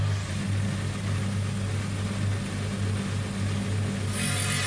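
Electric wet saw starts up suddenly with a steady motor hum and blade whine. At about four seconds a harsher, higher hiss joins in as the blade begins cutting into a fossil-bearing stone.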